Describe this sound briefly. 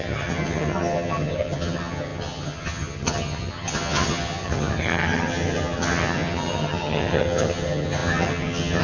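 Badminton rackets striking shuttlecocks on several courts in a large gym.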